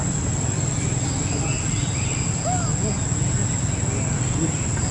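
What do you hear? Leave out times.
Steady high-pitched drone of insects.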